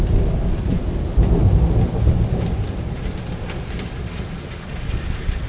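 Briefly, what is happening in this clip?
Heavy rain falling steadily on a street.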